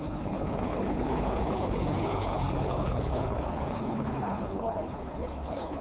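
A motorcycle engine idling steadily, with voices talking over it.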